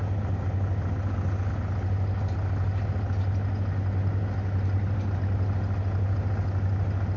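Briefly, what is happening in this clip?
Engine of a truck-mounted forklift running steadily with a deep hum while it lifts a pair of one-ton quarry blocks off a flatbed trailer.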